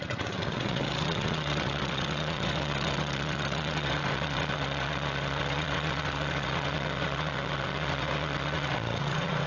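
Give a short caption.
Freshly pull-started Honda GX200 single-cylinder engine on a rototiller, running on choke.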